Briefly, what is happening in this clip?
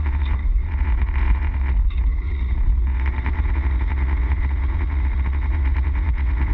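Harley-Davidson Wide Glide's air-cooled V-twin engine running steadily at road speed, under heavy wind rush on the handlebar camera's microphone.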